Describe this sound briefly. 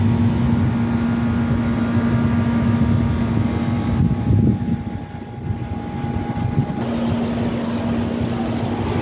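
Steady low rumble, the kind wind makes on the microphone, with a steady machine hum running through it.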